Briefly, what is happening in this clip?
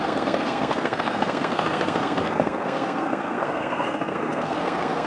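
A boat's engine running steadily, with a rapid, even pulsing chug.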